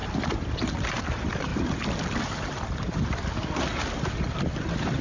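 Wind buffeting the microphone beside choppy water, a steady low rumble, with several short sharp knocks scattered through it, the loudest near the end.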